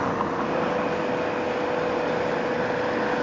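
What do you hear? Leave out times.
Audi A6 estate moving off slowly while towing a twin-axle car trailer, its engine running steadily, over a steady hum.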